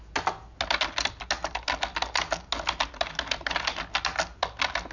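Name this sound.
keyboard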